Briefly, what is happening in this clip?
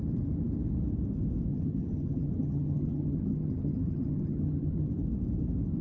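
Cabin noise in a Boeing 737-800 on its take-off roll: the CFM56-7B engines and the wheels on the runway make a loud, steady low rumble.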